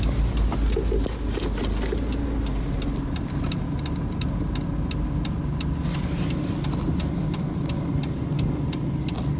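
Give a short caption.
Car engine running, heard from inside the cabin as a steady low hum.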